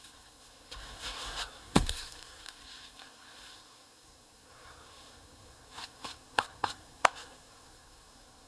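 Boots crunching through deep snow, then a single heavy thud about two seconds in, the loudest sound. Near the end, a quick run of about five sharp knocks.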